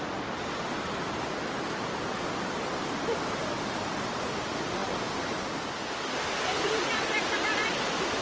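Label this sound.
river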